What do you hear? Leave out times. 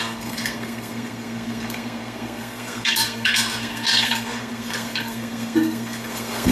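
Irregular clinks and knocks of a porcelain toilet tank and its metal bolts and washers being handled as the tank hardware is fitted, over a steady low hum.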